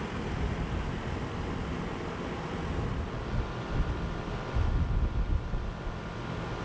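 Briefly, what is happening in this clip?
Rheem Classic RP15 3.5-ton heat pump outdoor unit running in heat mode: the steady hum of its scroll compressor and condenser fan.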